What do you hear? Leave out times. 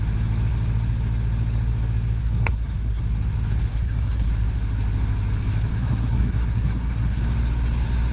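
Piper PA-18 Super Cub seaplane's piston engine and propeller running steadily at low power while taxiing on the water, heard from inside the cockpit.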